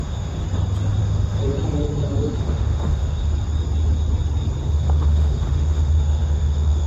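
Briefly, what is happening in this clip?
Crickets trilling steadily in a high continuous chorus over a low, steady rumble.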